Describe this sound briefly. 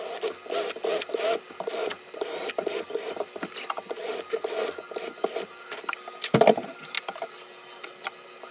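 Small hand carving chisel paring chips out of black cherry wood.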